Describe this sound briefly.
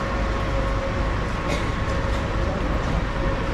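Steady low vehicle rumble with a constant hum over it, holding even throughout.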